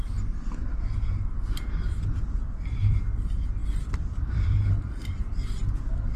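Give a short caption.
Hand tap in a T-handle tap wrench cutting a thread into the joint between a stainless shaft and a cast iron hand wheel hub. It makes irregular metal scraping strokes with small clicks as the wrench is turned.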